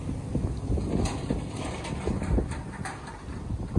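Wind noise on the microphone, a steady low rumble with a few faint clicks scattered through it.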